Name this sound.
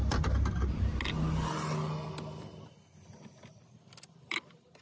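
car stereo removal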